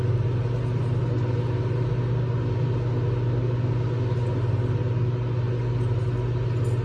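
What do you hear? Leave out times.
Steady low mechanical hum, unchanging throughout, with a couple of faint high ticks late on.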